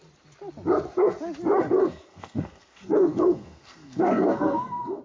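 Large dogs barking and yelping in four short bursts, the last one longer, before the sound cuts off suddenly.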